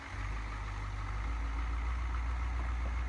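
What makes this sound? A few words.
truck engine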